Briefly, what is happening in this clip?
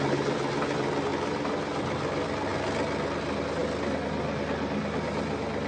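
A heavy engine running steadily at a constant pitch.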